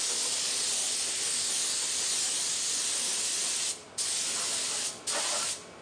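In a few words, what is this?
spray gun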